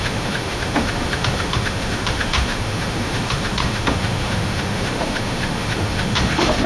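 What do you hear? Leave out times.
Scattered light metallic clicks and taps as cast cam bearing caps and their bolts are handled and set in place over the camshaft on a Chrysler 4.7L V8 cylinder head.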